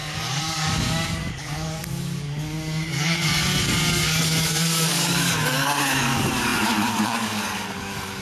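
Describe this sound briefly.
Two sport quads racing: a Yamaha Banshee two-stroke twin on Toomey expansion pipes and a stock Bombardier DS650 four-stroke single, at full throttle.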